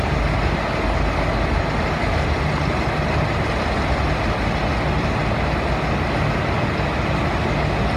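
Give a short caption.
Steady low rumble of a diesel-hauled passenger train running away over the station tracks and points.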